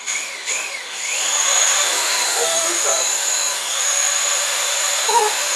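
DJI Mavic Pro quadcopter's motors spinning up with a wavering, rising and falling whine as it lifts off, then settling into a steady high-pitched propeller whine as it hovers.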